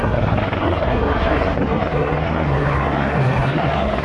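Light single-rotor helicopter flying low and hovering: a steady, fast beating of the rotor blades over the running engine's steady hum.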